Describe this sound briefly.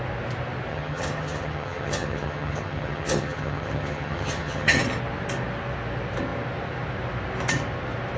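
Light metallic clicks and taps, about a dozen at irregular intervals, as a screwdriver works against a band saw's upper blade guide while it is loosened for a blade change.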